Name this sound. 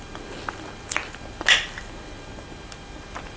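fork and plate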